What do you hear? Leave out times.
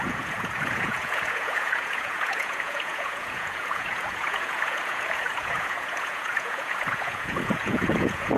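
Shallow upland stream running over stones in a steady rush of water.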